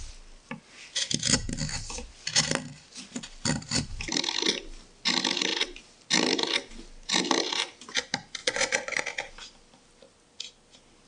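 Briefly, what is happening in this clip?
A gouge scooping out the bowl of an American chestnut spoon.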